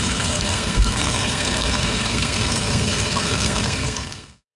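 Tap water running and splashing onto leafy herbs in a stainless steel bowl as they are rinsed, a steady rushing splash. It cuts off suddenly about four and a half seconds in.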